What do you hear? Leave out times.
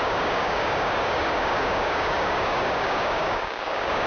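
Loud, steady FM receiver hiss from an Icom ID-5100 transceiver tuned to the satellite downlink, with no signal yet holding it quiet.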